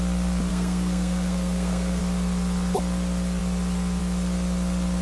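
Steady low electrical hum of several held tones, with a faint tick about three seconds in.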